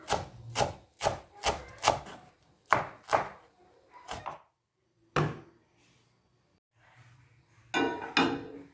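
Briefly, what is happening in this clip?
Chef's knife chopping fresh coriander on a wooden cutting board.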